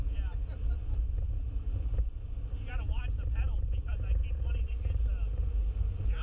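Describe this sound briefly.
Cabin sound of an air-cooled VW Beetle's flat-four engine pulling the car along, a steady low rumble.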